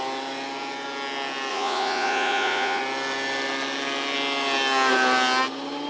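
Vevor 12.5 benchtop thickness planer running with a board feeding through its cutter: an electric motor whine with a cutting hiss, its pitch wavering with the load. About five and a half seconds in, the cutting noise stops abruptly as the board clears, and the motor's pitch rises a little as it runs free.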